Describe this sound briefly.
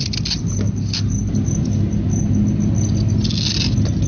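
Knife cutting and scraping the rind off a kadam fruit in short, sharp, repeated strokes at an uneven pace, with a steady low hum underneath.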